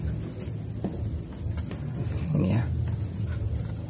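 Low steady background hum with a couple of faint clicks, and a short spoken phrase a little past halfway.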